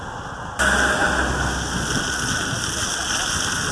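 Steady outdoor hiss with no clear tones, changing abruptly to a louder hiss about a second in.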